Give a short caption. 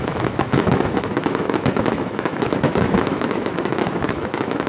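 Professional aerial fireworks display.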